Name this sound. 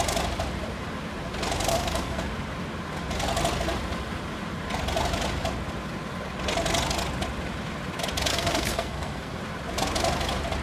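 diesel locomotive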